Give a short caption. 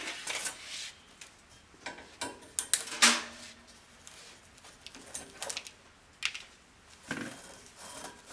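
Hands and tools working on the metal tubing of an RV absorption refrigerator's cooling unit: scraping and rubbing as a wire tie is cut and a rubber drip hose is pulled free.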